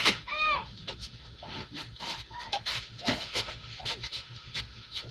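A single short animal call about half a second in, its pitch rising then falling, among frequent small clicks and pops.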